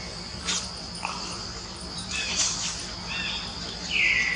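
Steady high-pitched insect drone, with a couple of faint clicks early and one short, high call about four seconds in.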